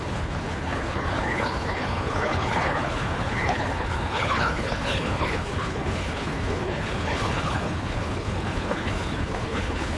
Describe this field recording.
A group of school children in the park, traffic sound, Zoom H4n + Rode NT4